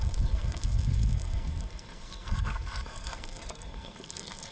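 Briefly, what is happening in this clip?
Water trickling and splashing over a shark carcass as it is cut open and gutted with a knife, with wet squelching and scraping of flesh.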